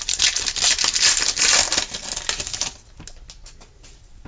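Foil wrapper of a Panini Contenders basketball card pack being torn and peeled open by hand: fast, loud crackling and crinkling. It stops about three seconds in, leaving a few faint taps as the cards are handled.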